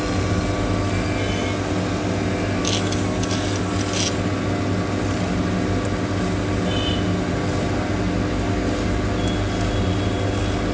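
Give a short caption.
Steady electrical hum from workshop equipment, with faint scrapes and clicks of a thin steel wire tool being worked under the cracked front glass of a phone to cut it from the display.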